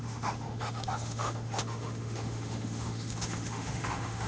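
Bouvier des Flandres panting from running, quick even breaths about two to three a second.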